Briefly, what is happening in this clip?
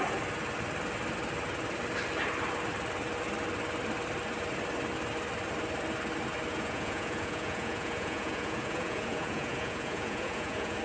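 ELGi TS-series reciprocating air compressor starting up.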